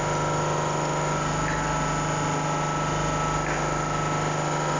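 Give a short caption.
Class 87 electric locomotive standing with its on-board machinery running: a steady mechanical hum of several held tones over a low, fast pulsing. The tones shift a few times.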